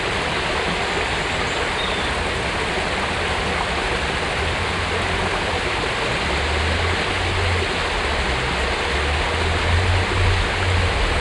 Haarzopf, Essen, Deutschland - essen, rumbachtal, rumbach
Im Landschaftsschutzgebiet Rumbachtal. Der Klang des Rumbachs an einer kleinen Brücke.
In the nature protection zone Rumbachtal. The sound of the smalll stream Rumbach at a small bridge.
Projekt - Stadtklang//: Hörorte - topographic field recordings and social ambiences
Essen, Germany, 4 June, 14:30